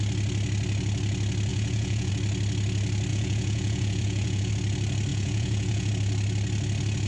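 Dodge Ram's 6.7-litre Cummins inline-six turbo-diesel idling steadily, heard at the tailpipe through a new 6-inch exhaust tip. The sound dies away near the end.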